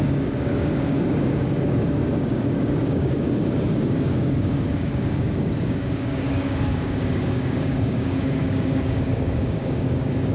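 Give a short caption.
Ski-Doo snowmobile running at a steady cruising speed along a snow trail, its engine note drifting slightly in pitch.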